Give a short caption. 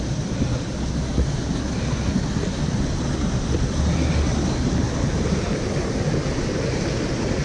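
Stream water rushing and splashing over rocks in small cascades: a steady, loud rush.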